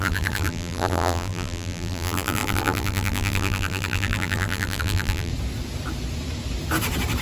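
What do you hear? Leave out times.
Hand-drill friction fire-making: a horseweed spindle spun back and forth between the palms, its tip grinding in the divot of a water oak fireboard, making a rapid rhythmic scratching broken by a few short pauses. This is the drilling that grinds out hot dust to form an ember.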